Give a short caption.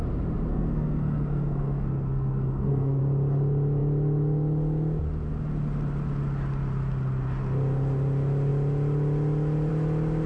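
Subaru BRZ's flat-four engine and road noise heard from inside the cabin while driving: a steady low drone, with the engine note rising in several short spurts of acceleration.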